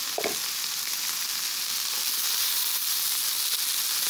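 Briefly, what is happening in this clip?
Meat sizzling as it fries in a pan, with a few knocks and scrapes as it is stirred.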